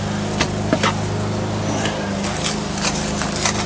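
A steel trowel scraping and tapping as mortar is worked into the joints between flagstone veneer pieces: a scatter of short scrapes and clicks, more of them in the second half. A steady low mechanical hum runs underneath.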